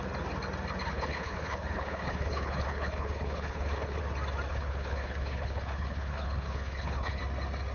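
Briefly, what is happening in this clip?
Diesel engines of heavy earthmoving machinery, a small bulldozer and dump trucks, running steadily with a strong low rumble and only slight changes in level.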